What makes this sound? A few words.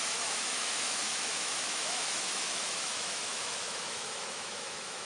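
waterfall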